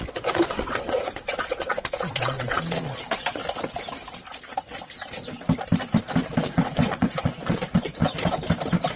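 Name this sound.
knocking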